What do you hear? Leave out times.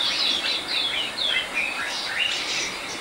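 Small birds chirping: many short, high notes in quick runs, overlapping one another, over a faint steady background hiss.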